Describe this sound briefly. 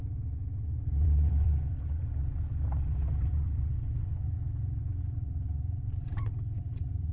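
1990 Dodge Grand Caravan's 3.3-litre V6 idling steadily after a cold start, heard from inside the cab.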